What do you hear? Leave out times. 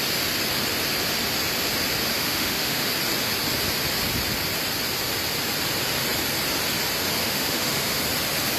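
Waterfall pouring into a plunge pool: a loud, steady rush of water.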